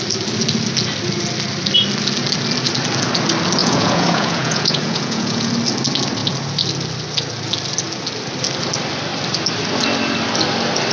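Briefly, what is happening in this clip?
Hot oil sizzling steadily in a frying pan as cilor (starch balls in egg) fry, with many small crackles and pops throughout.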